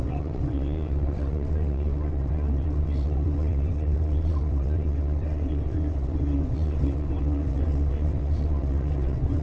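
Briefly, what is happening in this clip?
Steady road and engine rumble heard inside a moving car's cabin, with indistinct talk underneath, likely from the car radio.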